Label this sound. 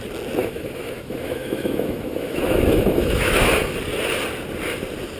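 skis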